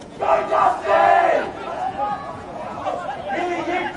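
Men shouting during a rugby match: two loud shouted calls about half a second and a second in, the second dropping in pitch at its end, then fainter scattered voices.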